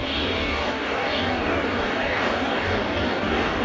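Steady ballpark crowd noise carried on the game's radio broadcast, an even hubbub with no single loud event.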